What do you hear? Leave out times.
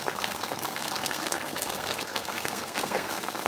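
Thick curry chicken sauce bubbling in a pot: a steady, dense crackle of small pops.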